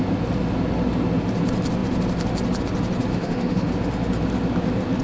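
Semi-soft cleaning brush scrubbing corrosion off a circuit board: faint, fine scratching strokes that grow denser about one and a half seconds in, over a low steady hum.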